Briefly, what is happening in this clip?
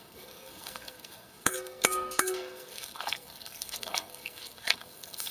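A metal ladle clinking and scraping against a steel bowl and a stainless-steel stockpot as shredded cabbage and greens are pushed into the borscht and stirred in. Scattered sharp clinks.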